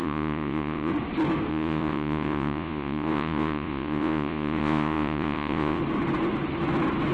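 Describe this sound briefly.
Screed being blown through a pneumatic conveying hose into a tripod-mounted discharge pot: a loud, steady rushing noise with scattered sharp clicks.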